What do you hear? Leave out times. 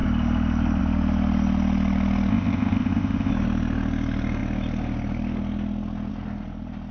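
Cummins diesel pickup engine running steadily at an even pitch, loud.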